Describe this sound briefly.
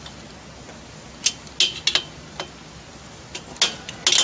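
Steel parts of a bandsaw mill rail clinking and rattling as they are handled and fitted together: scattered sharp metal clicks and short runs of quick clicks.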